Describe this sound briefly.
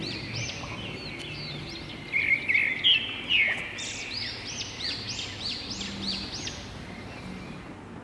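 Birds chirping: three bursts of quick, high chirps spread through the stretch, over a steady background hiss.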